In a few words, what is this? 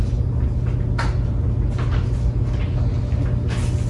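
room tone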